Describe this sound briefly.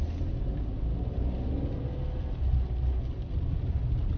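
Car driving, a steady low rumble of engine and road noise.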